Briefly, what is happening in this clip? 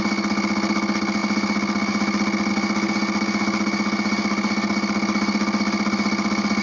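Benchtop mini milling machine running with a fly cutter face-milling an aluminium disc: a steady motor and spindle hum with fast, fine ticking from the cutter's interrupted cut.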